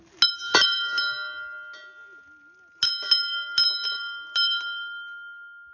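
Small metal temple bells struck by hand: about three strikes about half a second in, then a quicker run of about six strikes in the middle, each ringing on with a clear tone that slowly dies away.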